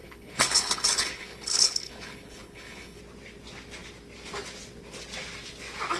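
Small plastic toys clattering and rattling as a baby handles them, in two bursts about a half and one and a half seconds in. A short baby vocalization near the end.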